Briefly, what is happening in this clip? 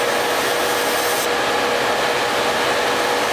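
Electric nail drill spinning a sanding band against a gel nail to grind off the top gel, its motor giving a steady whine over the even rush of a nail dust collector's fan.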